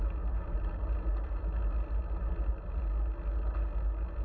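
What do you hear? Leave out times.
Wind buffeting a GoPro Hero4's microphone while riding a bicycle: a loud, steady low rumble with an even hiss above it.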